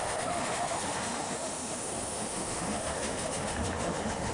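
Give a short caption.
Miniature steam locomotive chuffing past: quick, even exhaust beats over a steady hiss of steam.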